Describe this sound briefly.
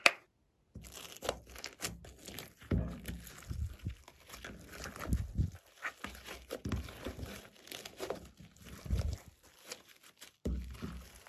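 Glossy slime being stretched, pulled and kneaded by hand, giving an irregular run of sticky crackles, pops and squelches with brief pauses.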